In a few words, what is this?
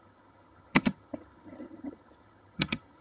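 keyboard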